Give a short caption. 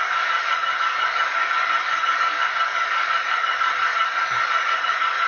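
HO-scale model railway running: a steady high whine with one constant tone and a hiss.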